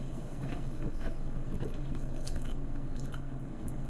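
A person sipping soda from a can and swallowing close to the microphone: faint gulps and small wet mouth clicks scattered through, over a steady low hum.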